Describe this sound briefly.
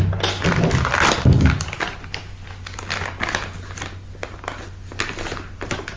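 Plastic parts bag crinkling and rustling as it is handled and opened.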